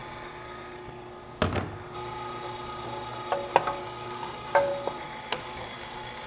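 MEAT! electric meat grinder's motor humming steadily, with a stainless steel bowl knocking and clinking against the grinder's metal tray as diced celery and onion are tipped and scraped in. One louder knock comes about one and a half seconds in, followed by several lighter metal clinks that ring briefly.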